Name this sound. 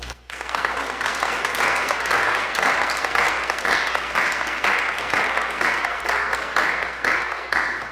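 audience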